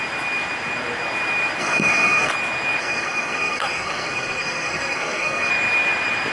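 Two sharp knocks about a second and a half apart, the second a bat striking a softball in a fielding drill, over a steady outdoor background with a faint steady high whine.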